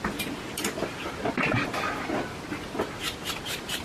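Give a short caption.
A toothed grooming tool dragged through a West Highland White Terrier's wiry coat in quick, regular strokes while the coat is being hand-stripped.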